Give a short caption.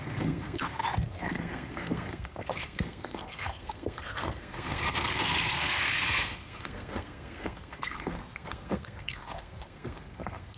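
Close-miked biting and chewing of powdery freezer frost: soft crunches and fine crackles.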